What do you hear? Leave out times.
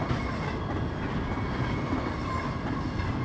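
BNSF freight train rolling past, a steady loud rumble and clatter of wheels on rail, with a faint high wheel squeal over it.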